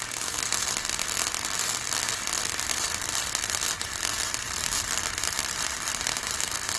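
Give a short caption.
Flux-core arc welding with a Harbor Freight Titanium Flux 125 welder and 0.030 wire, laying a continuous bead on steel exhaust pipe.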